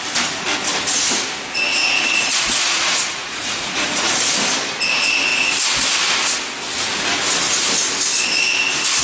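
Automatic rebar mesh welding machine running in a repeating cycle about every three and a half seconds. Each cycle is a short high whine followed by a loud rush of noise, over constant metallic clicking and clatter. Three cycles are heard.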